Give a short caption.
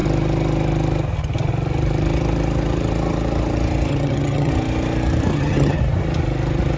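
Rusi Yuri 110 Wave-style motorcycle's 110 cc single-cylinder four-stroke engine running under way, heard from the rider's seat.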